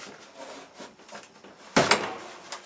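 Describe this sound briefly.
Hands working wiring at a plastic-sheet-lined shed ceiling: irregular rustling and clicking.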